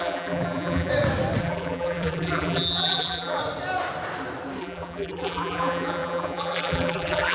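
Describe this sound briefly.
A basketball bouncing on a hardwood gym floor, with indistinct voices echoing around a large gymnasium.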